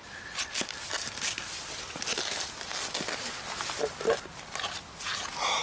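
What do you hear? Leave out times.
Steel spade driven into stony soil by foot and levered, with scraping and a series of sharp, irregular knocks and clinks as the blade meets buried debris.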